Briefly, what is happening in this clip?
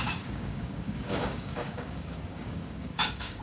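Scattered light clicks and knocks of dishes and kitchen things being handled, about a dozen short sounds.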